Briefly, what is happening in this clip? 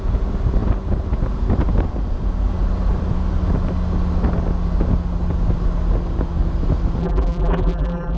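Race car engine running hard on track, its pitch climbing and dropping repeatedly with throttle and gear changes, over steady wind and road noise.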